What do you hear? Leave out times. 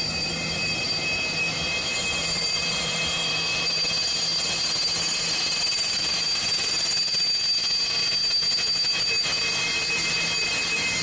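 Twin AL-31F jet engines of a taxiing Sukhoi Su-27 fighter at taxi power: loud, steady jet noise with a high-pitched turbine whine.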